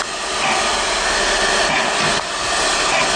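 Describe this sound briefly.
Standing Bavarian Pt 2/3 steam tank locomotive 70 083 hissing steam steadily.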